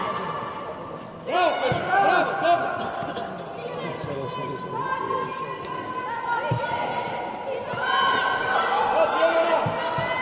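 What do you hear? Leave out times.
Voices calling and shouting across a football pitch in a large indoor hall: players and touchline voices during open play, with no clear words.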